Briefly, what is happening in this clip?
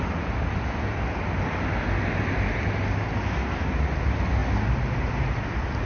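Road traffic on a city street, cars passing by.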